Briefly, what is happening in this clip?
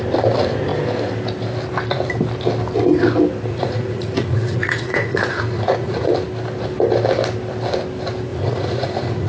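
A small terracotta clay pot, wetted, being bitten and chewed.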